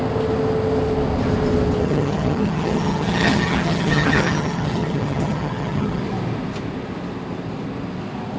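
Mercedes-Benz Citaro C2 city bus on the move, heard from on board: engine and drivetrain running under road noise. A brief hiss comes a little past three seconds in, and the sound eases off through the second half.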